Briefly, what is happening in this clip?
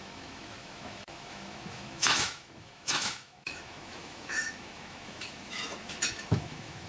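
Pneumatic brad nailer firing into the corners of a pine frame.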